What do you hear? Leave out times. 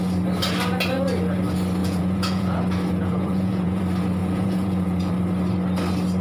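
Metal ladle scraping and clanking against a steel wok as food is stirred and tossed, irregular sharp clinks over a loud, steady low machine hum in a commercial kitchen.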